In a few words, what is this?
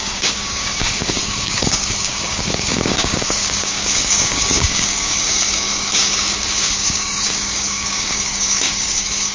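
toy train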